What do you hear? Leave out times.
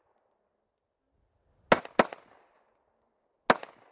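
Zastava CZ999 Compact 9mm pistol firing about fourteen single shots, unevenly spaced with a few quick pairs, each a sharp crack with a short echo. A few fainter pops come in a gap a little before the last two shots.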